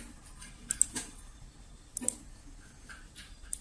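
Scattered sharp clicks of a computer mouse and keyboard, a few in quick pairs.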